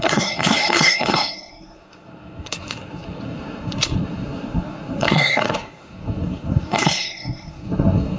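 Handgun shots, most likely from a Smith & Wesson M&P M2.0 pistol: a quick string of about five shots, a couple of light clicks during a magazine change, then two more shots and a single shot a little later. The shots have a brief ringing tail.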